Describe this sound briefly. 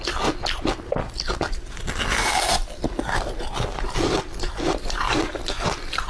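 Bites of a frozen block of passion-fruit ice being crunched and chewed, with dense crackling all the way through and a few louder crunches of fresh bites.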